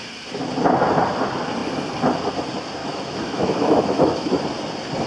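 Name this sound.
thunder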